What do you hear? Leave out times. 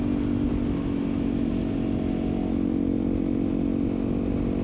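Yamaha WR250R's single-cylinder four-stroke engine running at speed.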